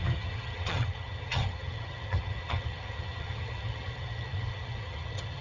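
Fire engine idling with a steady low rumble, heard from inside the cab. About half a second in come two sharp knocks in quick succession, then a few lighter clicks: the cab door being pushed shut and latching.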